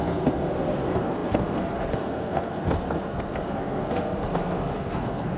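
G scale model train running past close by, its wheels clicking irregularly on the track, over a steady background murmur.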